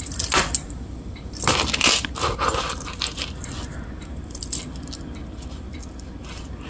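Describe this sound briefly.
Small clicks and rustles of a tangled pink beaded necklace being worked loose by hand.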